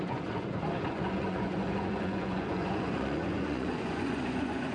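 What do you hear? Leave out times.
Carbureted inboard engine of a stern-drive boat idling steadily with the drive put in gear.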